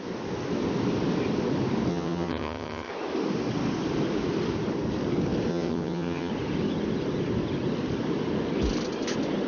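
Ocean surf breaking on a beach, mixed with wind buffeting the microphone: a steady, heavy rushing noise, strongest in the low end. A few sharp clicks near the end.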